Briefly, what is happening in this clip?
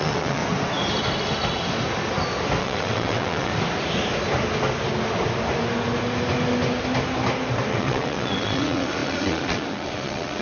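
JR West 221 series electric train pulling out and gathering speed: steady rolling and running noise from the cars, with a low hum that rises slowly in pitch as it speeds up. A few short high squeals, likely from the wheels, come now and then.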